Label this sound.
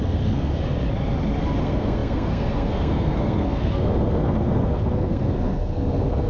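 car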